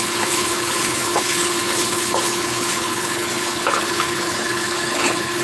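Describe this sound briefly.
Sliced sausages sizzling in a frying pan, with scattered light clicks of a utensil stirring them against the pan. A steady hum runs underneath.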